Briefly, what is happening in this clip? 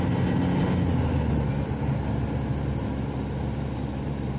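A 105-model tracked rice combine harvester running close by, its engine and threshing machinery making a loud, steady noise.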